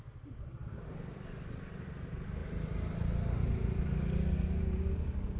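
A motor's low rumble growing steadily louder, loudest a little past the middle, as of an engine drawing close.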